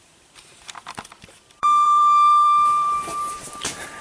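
A doorbell sounding one steady, high-pitched electric tone for about two seconds, starting suddenly about two seconds in: the delivery has arrived at the door.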